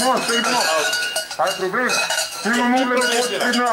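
Bells and chains on the parklji's (Slovenian Krampus figures') sheepskin costumes jingling and clanking without a break, under loud talking voices.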